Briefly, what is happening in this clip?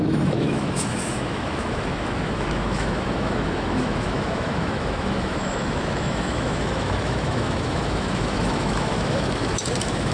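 Road traffic noise.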